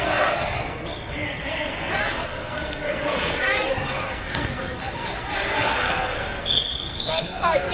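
Basketball dribbled on a gym floor during youth game play, with spectators talking and calling out in a large gym.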